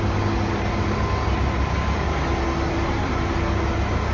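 Diesel engines of parked fire trucks idling: a steady low rumble.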